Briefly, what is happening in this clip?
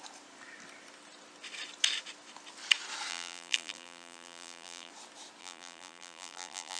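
Kitchen handling noises: light rubbing, scraping and clicks as lemon slices are set on a ceramic serving platter and a wooden cutting board is handled.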